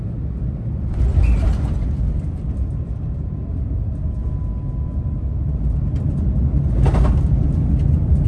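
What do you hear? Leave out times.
Airbus A350 landing, heard from inside the passenger cabin: a steady low rumble of airflow and engines on short final.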